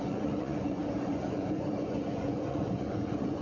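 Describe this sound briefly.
Mack truck's diesel engine and road noise heard from inside the cab at highway cruising speed.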